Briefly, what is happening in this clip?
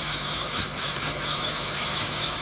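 Bench grinder running with a steady hum while a strip of buffalo horn is pressed against its grinding wheel, making a harsh grinding hiss.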